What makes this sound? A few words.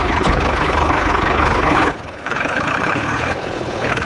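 toy tractor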